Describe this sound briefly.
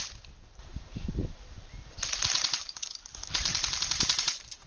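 Airsoft guns firing full-auto bursts: a rapid rattle of shots, about five bursts.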